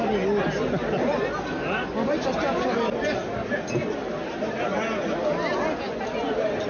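Crowd chatter: many people talking over one another, with a few short glass clinks around the middle.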